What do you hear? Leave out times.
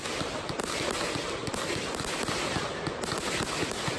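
Fireworks display.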